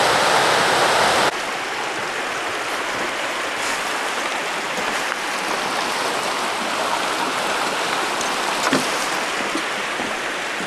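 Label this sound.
stream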